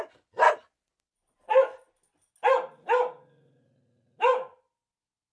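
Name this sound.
dog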